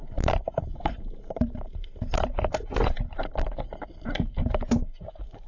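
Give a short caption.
Underwater camera audio.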